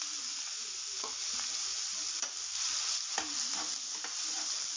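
Freshly chopped onions sizzling in hot oil in a kadai, with a steady hiss. A spatula stirring them scrapes and taps the pan about once a second.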